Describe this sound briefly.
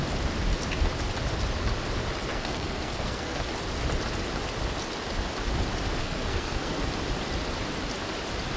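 Steady rain with rolling thunder.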